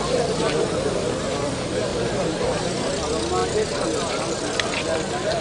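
Crowd chatter: many men talking at once, a steady babble of overlapping voices with no single voice standing out.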